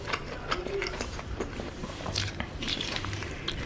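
Close-miked mouth sounds of chewing crispy, sauce-glazed boneless fried chicken: a run of short crunches and wet, sticky clicks, densest about two and a half to three seconds in.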